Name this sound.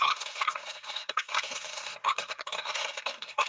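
pipe fittings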